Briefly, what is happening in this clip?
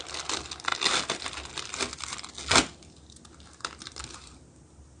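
Clear plastic cellophane wrapping crinkling and tearing as it is peeled off trading cards.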